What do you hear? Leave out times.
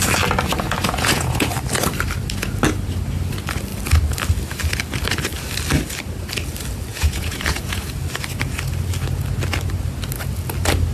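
Small plastic slime cups being handled and opened: crinkling, crackling plastic with scattered sharp clicks, in irregular clusters.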